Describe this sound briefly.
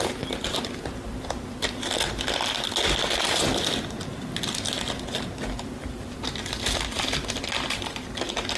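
Foil trading-card pack wrappers being torn open and crinkled by hand, in short irregular bursts.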